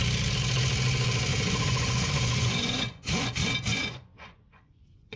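Pneumatic impact wrench running hard on a mower-blade bolt, loosening it. It runs for about three seconds, then cuts off suddenly.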